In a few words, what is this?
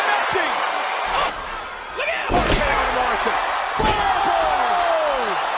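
body slam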